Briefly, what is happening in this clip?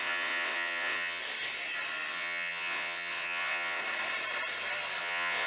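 DeWalt abrasive chop saw cutting steel: a continuous, steady grinding of the cut-off wheel through metal.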